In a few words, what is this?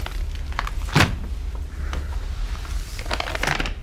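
handling noise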